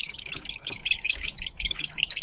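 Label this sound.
barn owl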